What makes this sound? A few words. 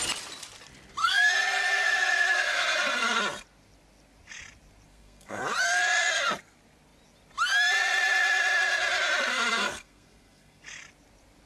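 horse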